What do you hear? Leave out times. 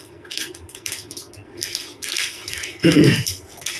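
Soft, irregular crunching and crinkling: a chocolate bar with almonds being bitten and chewed while its foil wrapper is handled.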